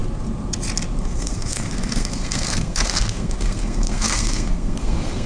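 Thin clear plastic film crinkling and rustling as it is peeled off a clay sheet mask by hand, in irregular crackles with two louder bursts, one around the middle and one near the end.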